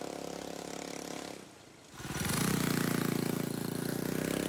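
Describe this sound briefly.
Stage 2 Predator 212 single-cylinder engine on a small Chinese four-wheeler with a 30 series torque converter, revving and running at speed as the ATV rides along and past. The engine pitch rises and falls, and the sound cuts abruptly a few times.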